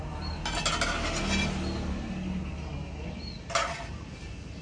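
Metal spoon clinking against a pot and a ceramic bowl as sauce is spooned over cooked prawns, with a few sharp clinks about a second in and one more near the end.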